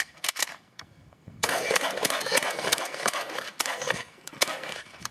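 Benelli M2 semi-automatic shotgun fired in a rapid string of sharp shots, each followed by a short echo.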